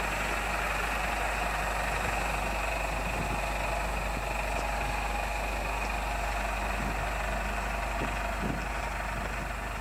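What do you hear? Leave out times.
Scania P340's gas-fuelled five-cylinder engine idling steadily.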